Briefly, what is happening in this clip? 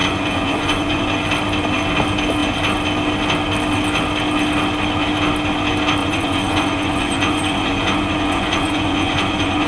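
Metal lathe running steadily with a constant hum while an internal thread is cut in a tube held in the chuck.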